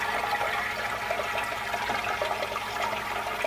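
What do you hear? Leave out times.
Whey and soft curds poured from a stainless steel pot into a cheesecloth-lined colander, the whey splashing and draining through the cloth into a pot below. The pour gradually tapers off.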